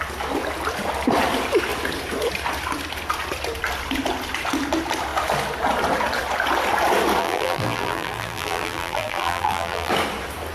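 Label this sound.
water splashing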